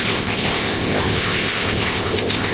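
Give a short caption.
The electric pump of a recirculating dog-washing system running with a steady hum, while water sprays from its hand-held wand onto a wet dog's coat and splashes into the tub with a constant hiss.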